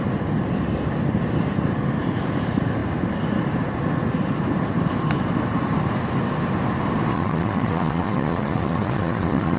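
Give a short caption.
Steady rolling rumble inside an Intercités passenger coach travelling at speed.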